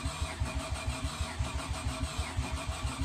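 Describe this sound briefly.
Nissan RB25 straight-six being cranked over by its starter motor, with a steady starter whine and an even, rapid beat of compression pulses; the engine does not fire.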